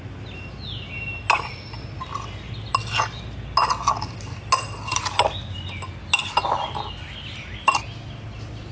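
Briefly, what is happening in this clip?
Kitchen prep sounds: spoons and measuring cups clinking and tapping against glass and ceramic mixing bowls, a scattered series of separate clinks and knocks.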